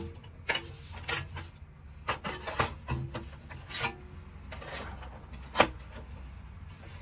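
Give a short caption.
Thin painted sheet metal being handled and bent by hand into a box-shaped chimney cap: irregular sharp clicks, snaps and pops of the flexing metal, with scraping rubs against the bench. A steady low hum runs underneath.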